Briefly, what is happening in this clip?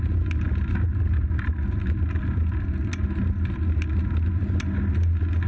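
Steady low rumble of wind and road vibration picked up by a GoPro Hero 2 mounted on the seat post of a moving road bicycle.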